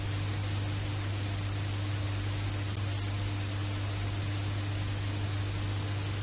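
Blank stretch of VHS tape playing back: steady hiss with a low mains hum.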